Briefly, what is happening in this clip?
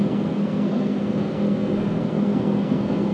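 Diesel engine of a Madill 123 grapple yarder running steadily as the machine walks on its tracks: an even, low drone that does not change.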